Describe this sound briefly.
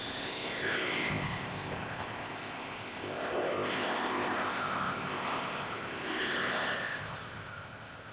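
Street traffic: about four motor vehicles pass one after another, each engine swelling and fading away.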